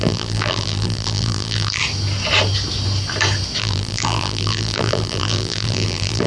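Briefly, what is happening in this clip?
Close-miked eating: irregular crisp crunches and chewing as mouthfuls of rice mixed with fried bitter gourd are eaten by hand, over a faint steady low hum.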